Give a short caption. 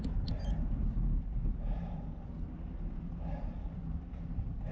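Steady wind and road rumble on a microphone riding along on a bicycle.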